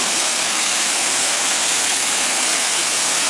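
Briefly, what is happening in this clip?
Waterfall pouring down a rock face.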